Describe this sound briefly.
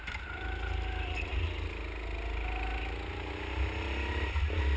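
A 9 HP go-kart engine at full throttle under a heavy low rumble. Its note climbs slowly on each straight and falls away when the throttle is lifted for the corners, several times over.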